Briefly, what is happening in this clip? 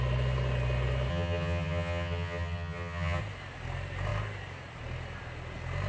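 JCB 3DX backhoe loader's four-cylinder diesel engine running steadily as the machine backs up the dirt track.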